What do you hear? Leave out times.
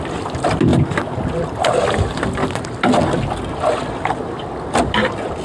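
Handling sounds in a small fishing boat as a caught scabbard fish and its handline are dealt with.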